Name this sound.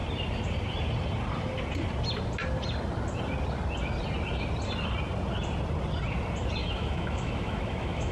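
birds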